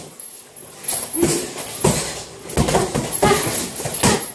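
Boxing sparring: gloved punches landing, about half a dozen sharp knocks in irregular quick flurries after a quieter first second.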